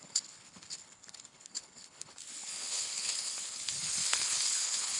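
Rum splashed onto a hot cooking stone sizzling: a sudden loud hiss that starts about two and a half seconds in and keeps going, with a few sharp pops.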